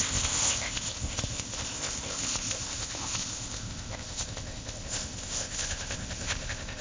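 Dogs panting, a ragged breathy hiss, cutting off abruptly just before the end.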